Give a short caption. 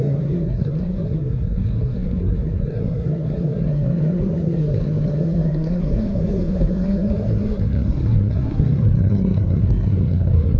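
A 2016 Yamaha MT-07's parallel-twin engine through a Yoshimura aftermarket exhaust, running under way with its pitch drifting gently up and down.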